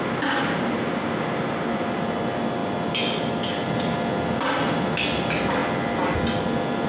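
A hammer striking steel: a handful of sharp metallic strikes at uneven intervals, the loudest about four and a half seconds in, each with a short ring. A steady hum runs underneath, from the electric fan.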